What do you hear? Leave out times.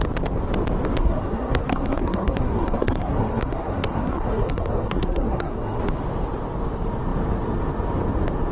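Wind rushing and crackling across the microphone over the running engine and road noise of a sport motorcycle at highway speed.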